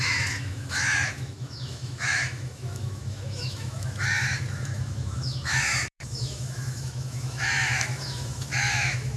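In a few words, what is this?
bird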